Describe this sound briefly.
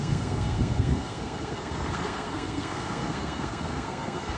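ALCO RS-1 locomotive's turbocharged six-cylinder ALCO 539 diesel running with a steady low rumble.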